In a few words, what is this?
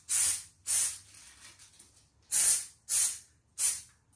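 aerosol spray can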